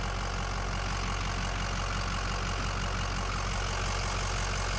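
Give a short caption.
Ford 6.0L Power Stroke V8 turbo-diesel idling steadily, heard close up in the engine bay. It is a remanufactured longblock that the owner says knocks and ticks and is leaking at the head gasket.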